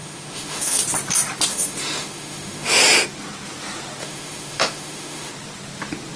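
A dog gives one short breathy huff about three seconds in. Around it are a few soft clicks and rustles as it mouths a plush toy on the carpet, and one sharp click shortly after.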